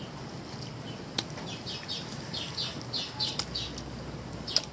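A small bird calling: a quick run of about ten short, high, falling chirps lasting about two seconds, starting about two seconds in. Two sharp clicks stand out, one before the chirps and a louder one near the end.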